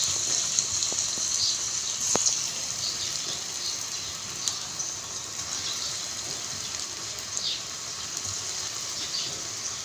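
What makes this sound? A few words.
frying oil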